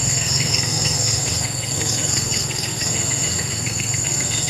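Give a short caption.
Insects chirping in a steady chorus.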